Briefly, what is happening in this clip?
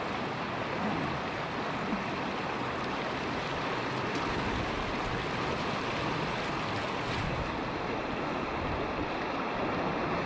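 Rushing whitewater of a river rapid close around a kayak, a steady churning roar, with wind and water buffeting the microphone.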